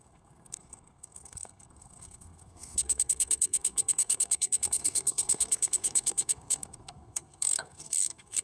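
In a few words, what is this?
ratchet wrench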